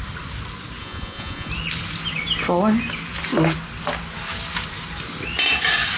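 Hot oil sizzling steadily in a deep-frying pot, with tongs stirring batter in a stainless steel bowl and a sharp clink about five and a half seconds in.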